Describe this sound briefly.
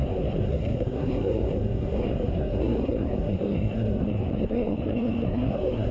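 Honda Foreman 500 ATV engine running steadily while riding along a gravel road, mixed with dense wind and road rumble.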